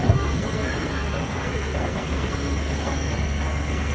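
Engine-driven fire pump running in a steady low drone, with an even hiss of water from the hose jets and faint voices in the background.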